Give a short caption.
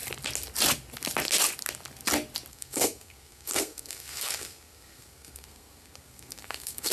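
Thick glossy slime mixed with clay being squeezed, poked and pulled apart by hand, giving sharp sticky pops one after another in irregular runs, with a few short pauses.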